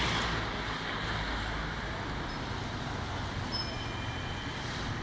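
Steady low rumble and hiss of outdoor background noise, like distant road traffic, with a faint brief high tone about three and a half seconds in.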